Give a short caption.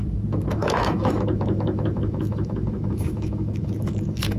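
Hands working sticky glitter slime and a plastic palette: irregular sticky crackles, small clicks and squishes, with several dull low thumps, over a faint steady low hum.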